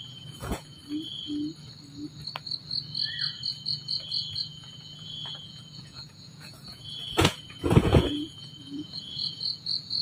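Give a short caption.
Insects calling in repeated trains of fast high trills, with a few sharp clicks.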